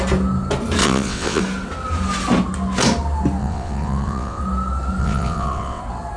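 A siren wails slowly up and down in the background, over a steady low hum. Several sharp knocks and clatters of kitchen handling come through it, the loudest right at the start and about two and a half seconds in.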